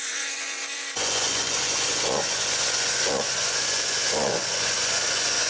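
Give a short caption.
Stihl MS170 two-stroke chainsaw engine running loud and uneven, its revs rising and falling.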